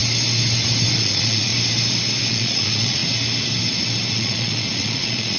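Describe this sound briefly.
Steady hiss with a low hum from a stationary commuter electric train's running equipment, slowly fading.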